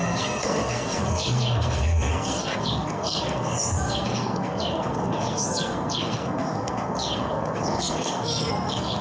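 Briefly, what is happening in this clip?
A flock of house sparrows chirping, a busy, continuous run of short chirps with no pause.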